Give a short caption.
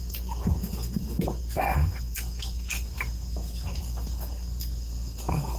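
Close-up eating sounds: chewing and slurping cold jjapagetti noodles.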